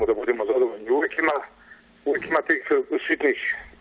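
A man speaking in Serbian, his voice thin and narrow as if heard over a telephone line.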